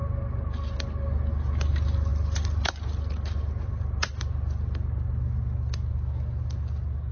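Small fatwood and dry-grass fire crackling, with scattered sharp pops and snaps, the loudest about two and a half and four seconds in, over a steady low rumble.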